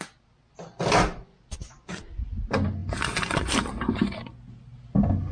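Handling noises at a countertop microwave with its door open: a few sharp clicks, the loudest about a second in, then a couple of seconds of irregular knocks and scuffs as a Ziploc bag of salmon is set inside.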